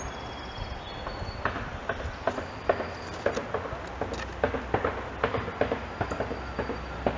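Red-bellied woodpecker pecking at the open wooden feeder box: irregular sharp wooden taps and knocks, a few a second, starting about one and a half seconds in.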